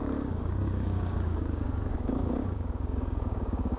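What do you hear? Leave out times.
Suzuki DR-Z400SM single-cylinder four-stroke engine running under way, revs rising and falling with throttle and gear changes.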